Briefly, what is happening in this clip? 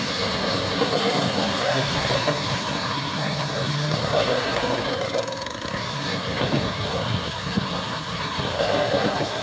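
Kubota MU5501 tractor's diesel engine working hard under load, pulling a loaded trolley hard enough to lift the tractor's front wheels off the ground.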